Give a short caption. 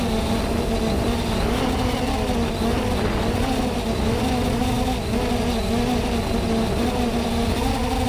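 Multirotor drone's electric motors and propellers whirring steadily, heard close from its own onboard camera, the pitch wavering slightly as the motors adjust, over low wind rush on the microphone.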